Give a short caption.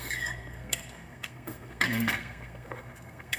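Metal spoon and chopsticks clinking against a small bowl of noodle soup while eating: a handful of separate light clinks.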